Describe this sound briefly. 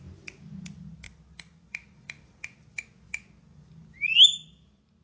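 Indian ringneck parakeet calling.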